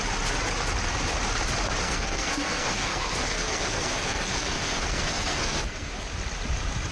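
Water pouring from a stone boar-head fountain spout and splashing steadily into a pond. The splashing drops away to a softer level about five and a half seconds in.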